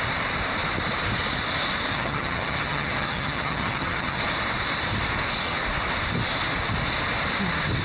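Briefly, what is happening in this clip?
Waterfall on the Rideau River (Rideau Falls) pouring with a steady loud rush.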